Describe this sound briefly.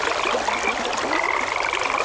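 Frogs calling.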